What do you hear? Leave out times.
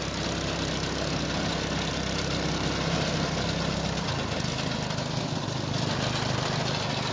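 Walk-behind crop reaper's small petrol engine running steadily under load while its cutter bar mows through dry millet stalks, with a hiss over the engine note.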